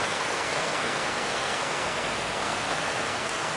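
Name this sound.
water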